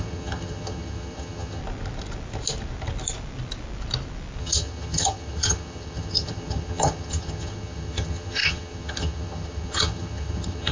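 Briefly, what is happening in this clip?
Lock pick and pin tumblers clicking inside an Iseo F5 euro cylinder with five security pins, as a curved half-diamond pick works the pins under a tension wrench.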